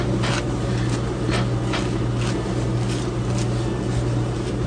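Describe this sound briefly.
Table knife spreading mayonnaise on a slice of soft sandwich bread.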